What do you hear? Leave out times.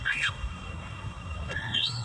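Ring-billed gulls calling.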